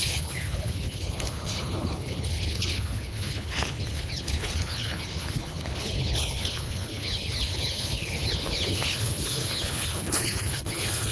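Outdoor ambience: a steady low rumble, like wind on the microphone, with faint bird chirps and a few scattered clicks.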